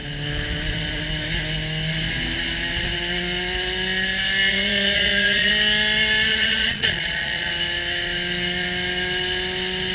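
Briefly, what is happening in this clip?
Spec Racer Ford Gen3 engine heard on board at racing speed, climbing in pitch under full throttle with wind rushing past the open cockpit.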